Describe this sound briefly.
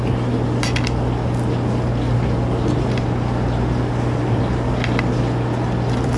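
Tap water running steadily into a kitchen sink as dishes are washed by hand, with a steady low hum underneath and scattered short clinks of dishes.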